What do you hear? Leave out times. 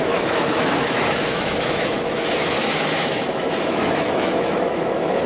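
Freight train's covered hopper cars rolling past close by: steel wheels running on the rails in a steady, even noise with some clickety-clack.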